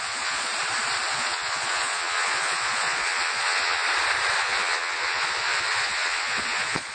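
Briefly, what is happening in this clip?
Rushing water of a swollen, fast-running stream, a loud steady rush that cuts off and comes back a couple of times.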